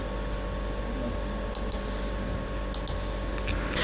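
Two quick double clicks of a computer mouse button, about a second apart, over a faint steady hum.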